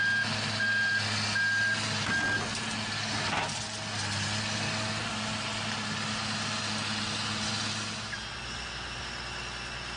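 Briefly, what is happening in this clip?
Caterpillar hydraulic excavator running steadily while its bucket breaks into a concrete silo's base.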